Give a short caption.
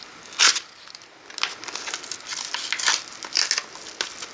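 Mailing envelope and plastic wrapping being opened by hand.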